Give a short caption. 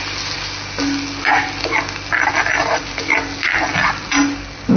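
A steel spatula stirring and scraping a spice paste frying in mustard oil in a coated kadai, with the oil sizzling.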